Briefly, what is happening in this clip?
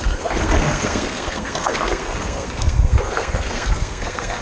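Kayak paddle strokes.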